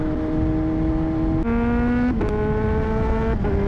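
Kawasaki Z H2's supercharged inline-four accelerating hard from highway cruise and changing up a gear on the quick shifter. The engine note steps abruptly in pitch a few times, with a short click at the shift, over steady wind rush.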